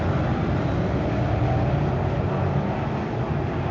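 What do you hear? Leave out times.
A pack of BriSCA F1 stock cars racing past, many V8 engines running together, steady and loud.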